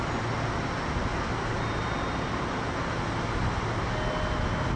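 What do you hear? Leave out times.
Kintetsu 1021 series electric train running, heard from inside the car.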